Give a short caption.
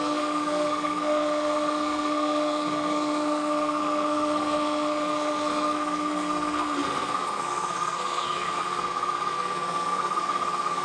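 ATC CNC router running with its spindle spinning as the dust-hooded head works a board: a steady high whine over even machine noise.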